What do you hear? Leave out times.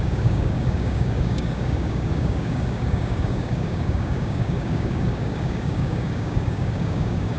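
Steady low rumble of a car driving at highway speed, engine and tyre noise heard from inside the cabin.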